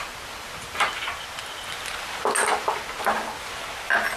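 Scattered small clicks and light knocks as a small black capsule with a key ring is handled and taken out of a bored wooden handle end. They are faint at first, then sharper and closer together from about two and a half seconds in, loudest around two and a half seconds in and again near the end.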